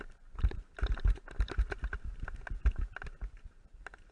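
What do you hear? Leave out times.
Mountain bike rattling and thudding over a rough dirt singletrack, with sharp knocks from the frame and drivetrain and scrub brushing past.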